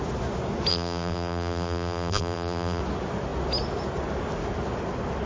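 Hairy woodpecker giving short, sharp, high-pitched single-note calls, about three spaced a couple of seconds apart, with one sharp click midway.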